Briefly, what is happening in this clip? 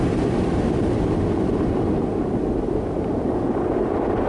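Ocean waves breaking and washing ashore in a steady rushing surf that swells and ebbs in long surges.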